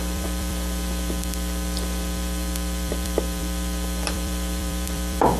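Steady low electrical hum with a few faint clicks, then near the end two sharp taps of a hammer on a wood chisel. They start a quick run of taps as the bevel-down chisel scoops wood out of a door jamb to make a strike-plate mortise.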